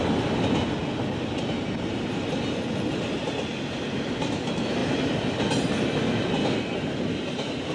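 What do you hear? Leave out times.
Freight train of double-stack container cars rolling past, steel wheels clicking over rail joints under a steady rumble.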